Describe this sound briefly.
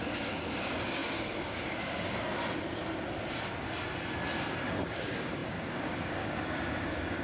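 Jet engines of a Boeing 747 airliner on low final approach and landing: a steady rushing roar.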